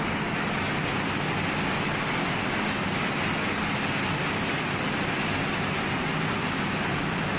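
Steady, even room noise, a constant hiss with no distinct sounds standing out.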